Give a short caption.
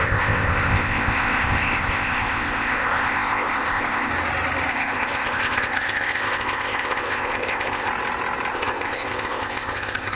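Ford 6.9L V8 diesel with a Banks Sidewinder turbo idling steadily after being started. It is heard from inside the cab.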